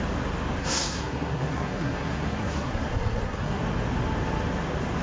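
Steady low hum and hiss of room and sound-system noise, with a brief hiss about half a second in and a few faint clicks.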